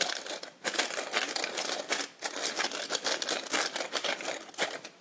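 Tall brass pepper mill cranked by hand, grinding peppercorns with a fast gritty crunching rattle. It comes in three spells, broken by short pauses about one second and two seconds in.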